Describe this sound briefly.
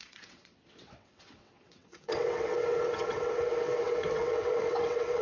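Paper butter wrapper crinkling.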